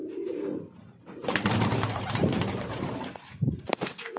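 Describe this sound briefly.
Many domestic pigeons cooing together in a small loft, a continuous low warbling coo. Repeated bursts of rough noise come over it.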